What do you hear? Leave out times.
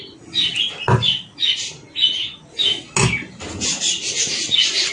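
Metal spoon clinking and scraping against a ribbed glass bowl while stirring thick batter.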